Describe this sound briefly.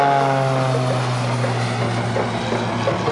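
Pitts Special aerobatic biplane's engine and propeller droning loud and steady as it passes.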